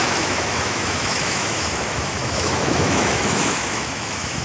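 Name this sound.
ocean waves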